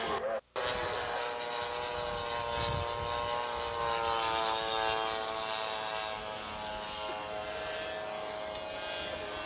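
Radio-control model airplane engine droning, its pitch sinking slowly over several seconds. The sound cuts out completely for a moment just under half a second in, then resumes.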